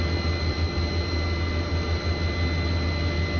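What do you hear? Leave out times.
Aircraft engine noise heard from on board.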